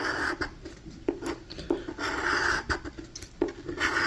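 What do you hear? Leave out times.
A coin scraping the coating off a scratch-off lottery ticket in several short stretches of scratching, with a few light clicks of the coin on the card.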